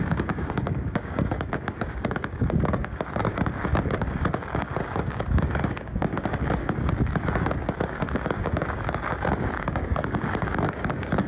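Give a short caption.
Aerial fireworks going off in a dense, continuous barrage of bangs and crackles.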